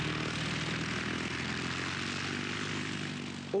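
A propeller aircraft's engine running with a steady droning hum, starting suddenly and easing off slightly near the end as a voice begins.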